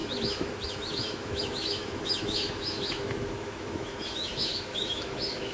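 Small birds chirping in quick, faint, repeated short chirps, about two or three a second, with a brief pause a little past the middle, over a faint steady hum.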